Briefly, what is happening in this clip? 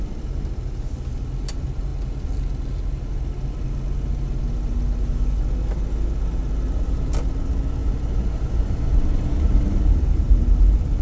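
Inside the cabin of a Volvo 264GL driving slowly at night: the quiet 2.7-litre PRV V6 running under low road and tyre rumble, with a few faint clicks.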